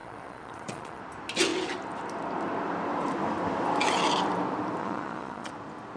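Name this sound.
food serving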